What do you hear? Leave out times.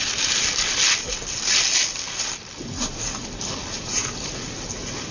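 Irregular crackling and rustling of footsteps through dry leaf litter and forest undergrowth.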